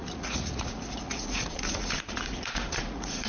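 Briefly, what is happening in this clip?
A deck of tarot cards being shuffled and handled by hand.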